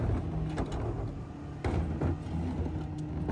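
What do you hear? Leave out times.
Pac-Tech rear-loader garbage truck at work: the diesel engine runs steadily while the hydraulic cart tipper lifts and dumps wheeled carts with repeated bangs and knocks.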